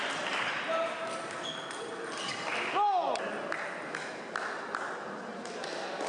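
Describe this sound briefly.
Table tennis rallies: the ball clicking off rackets and the table in quick exchanges, over a steady murmur of voices in the hall.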